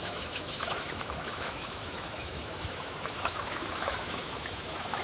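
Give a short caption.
Outdoor ambience.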